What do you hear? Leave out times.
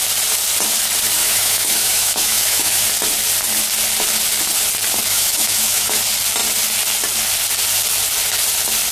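Chopped onions sizzling in hot mustard oil in a metal kadai.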